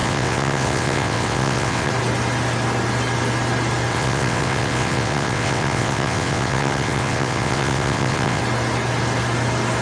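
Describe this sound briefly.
Large commercial Champion dishwashing machine running: a steady low hum under an even hiss, unchanging throughout.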